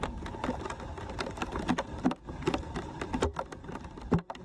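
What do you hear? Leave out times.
Rain falling on flowing floodwater, with irregular sharp taps and splashes as wet leaves and debris are pulled off a metal street-drain grate by hand.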